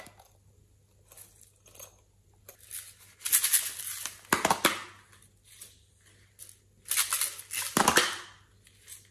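Small plastic containers handled and their contents scraped and tipped into a glass tray of slime: three bursts of rustling, scraping noise, a short one at the start and longer, louder ones about three and a half seconds in and about seven and a half seconds in.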